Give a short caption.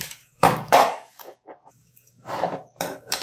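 Steel parts of a handmade airgun being handled and fitted together: the spring and rod slid into the metal tube.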